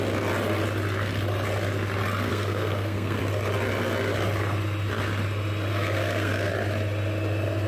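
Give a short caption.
Nikai electric hand mixer running steadily, its twin beaters whirring through a cream cheese batter in a bowl.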